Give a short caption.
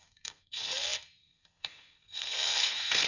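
DeWalt 20V cordless driver with a socket, tightening a stainless steel T-bolt hose clamp on a silicone intake coupler. It gives a few short spins.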